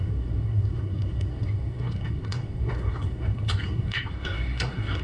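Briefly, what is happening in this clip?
A person chewing a piece of grilled giant scallop close to the microphone: scattered wet mouth clicks.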